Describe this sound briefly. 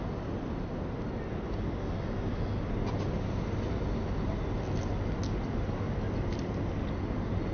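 A steady low rumbling ambience with a few faint, scattered clicks.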